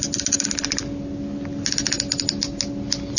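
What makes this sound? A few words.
electric razor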